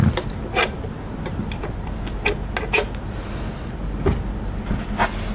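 Handling clicks and knocks from a metal mobile DVR unit as its hinged SD-card cover is opened: a low thump, then about six separate sharp clicks spread unevenly over several seconds.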